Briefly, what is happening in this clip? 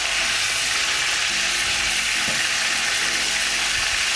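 Chicken thighs and drumsticks sizzling steadily as they brown in hot olive oil in a frying pan. A few brief light knocks and scrapes come from the tongs as the pieces are turned over.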